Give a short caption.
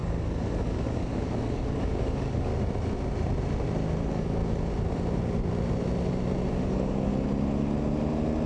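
KTM 1290 Super Adventure S's V-twin engine heard from the bike while riding, the revs climbing and falling back as it accelerates and shifts, over a steady rush of wind.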